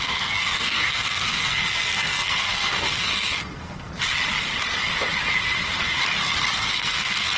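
Heininger Xplorer cordless cattle clipper running steadily while clipping a cow's hair. It cuts out for about half a second around three and a half seconds in, then runs again and stops shortly before the end.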